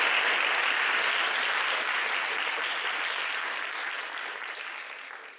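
A roomful of people applauding steadily, the clapping slowly fading away toward the end.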